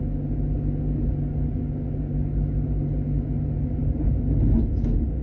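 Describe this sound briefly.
Tram running along the track, heard from the driver's cab: a steady rumble with a low motor hum.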